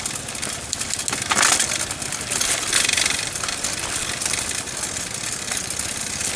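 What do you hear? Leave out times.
Outdoor ambience after rain.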